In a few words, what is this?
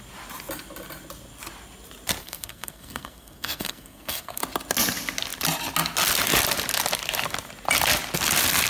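plastic bag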